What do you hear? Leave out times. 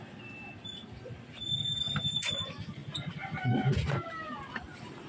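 A rooster crowing.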